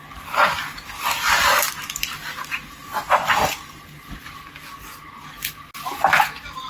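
Soft rustling and shuffling as power cables and a laptop are handled and moved on a padded fabric mat, in several short swishes.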